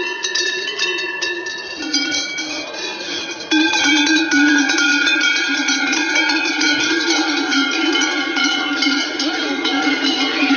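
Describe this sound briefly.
Many large cowbells clanging together without pause, their overlapping tones ringing over one another.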